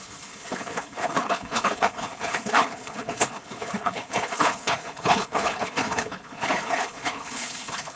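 Crinkling, rustling and clicking of Hot Wheels blister-card packaging being handled and rummaged, in quick irregular bursts.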